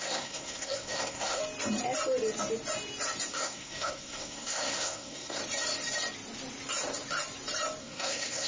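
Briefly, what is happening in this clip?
Metal spatula stirring and scraping egg and shredded vegetables around a metal wok over a steady frying sizzle.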